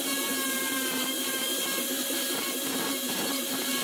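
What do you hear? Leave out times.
Angle grinder running steadily with a motor whine and a grinding hiss as its disc shapes a rebuilt tooth on a plastic gear.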